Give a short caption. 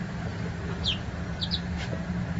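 Ducklings peeping.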